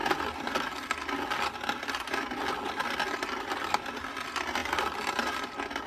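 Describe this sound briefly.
Coffee beans poured into the brass hopper of a hand-crank box coffee grinder.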